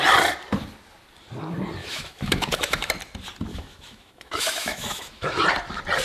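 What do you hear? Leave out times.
A Cane Corso and a puppy play-fighting: bursts of growling and snarling mixed with knocks of bodies and paws on a hardwood floor.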